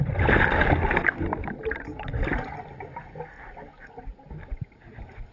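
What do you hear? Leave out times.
Scuba diver breathing through a regulator underwater.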